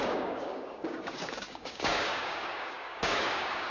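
Three pistol shots from a film soundtrack: one at the start, one about two seconds in and one just past three seconds, each trailing off in a long echo.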